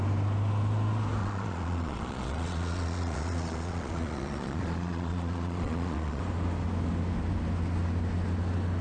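Mitsubishi Lancer Evolution III's turbocharged 4G63 four-cylinder heard from inside the cabin while cruising. A steady low engine drone runs under tyre and road noise, and the drone dips briefly about one and a half seconds in.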